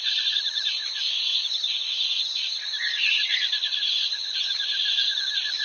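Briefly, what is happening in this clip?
Dense chorus of calling insects.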